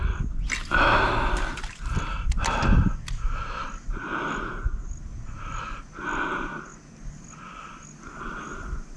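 Lure cast from a spinning fishing rod, followed by the reel being wound in steadily: an even rhythm of short whirring pulses, about one and a half a second, one for each turn of the handle.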